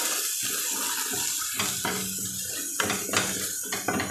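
Onion and spice masala sizzling in hot oil in a metal kadhai, with a steady hiss, while a wooden spatula stirs it, scraping and knocking against the pan several times.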